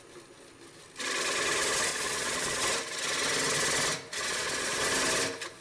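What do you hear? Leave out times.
Wood lathe starting up with a large Jatoba cutting-board blank.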